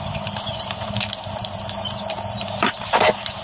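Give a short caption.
Two wooden blocks being handled on a workbench and clamped together with plastic one-handed Irwin Quick-Grip bar clamps for a glue-up: scattered sharp clicks and knocks from the clamp and the wood.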